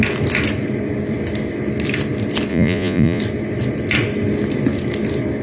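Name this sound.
food handling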